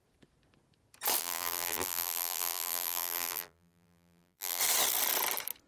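Power ratchet running a grill flange nut down tight on its stud through a socket and extension, in two runs: a longer one of about two and a half seconds, then a shorter one of about a second.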